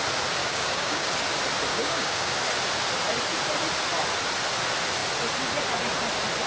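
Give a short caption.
The Vigeland Fountain's water spilling from its raised bowl and splashing down into the basin, a steady rushing that does not change.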